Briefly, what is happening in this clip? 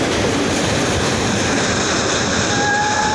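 Train running across a steel truss girder bridge: a steady rumble of wheels on rails mixed with wind noise on the microphone.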